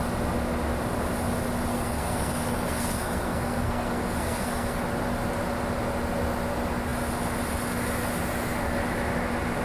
Austin, Crow Ln., Sprinkler and building air-conditioner
USA, Texas, Austin, Sprinkler, building air-conditioner, Binaural